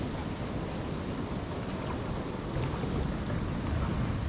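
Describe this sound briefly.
Sea surf breaking and washing around a shoreline rock in repeated swells, with wind buffeting the microphone.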